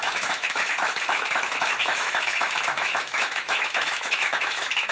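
Studio audience applauding, many hands clapping steadily.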